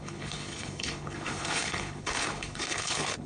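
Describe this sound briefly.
Oats pouring and rustling out of a plastic packet into a plastic blender jug.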